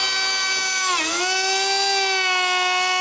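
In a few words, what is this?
power tools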